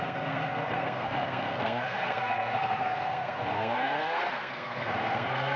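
Two-stroke snowmobile engine buzzing at idle, revved several times with its pitch rising and falling back, about one and a half, three and a half and five and a half seconds in.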